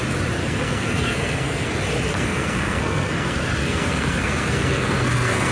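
Road traffic passing: cars and motorcycles driving by, a steady hum of engines and tyres that swells a little near the end.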